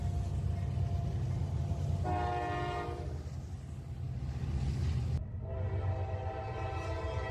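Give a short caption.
Diesel freight locomotives rumbling steadily past while their multi-chime air horns sound.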